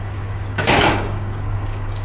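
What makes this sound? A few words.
knife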